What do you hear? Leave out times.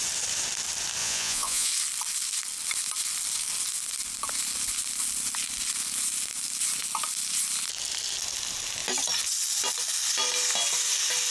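Onions and vegetables sizzling in a wok over a wood fire, stirred with a steel ladle that scrapes and clicks against the pan.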